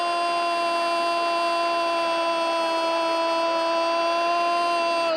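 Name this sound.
commentator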